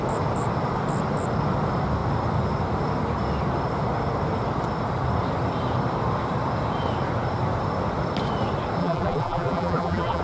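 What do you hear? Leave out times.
Outdoor field ambience.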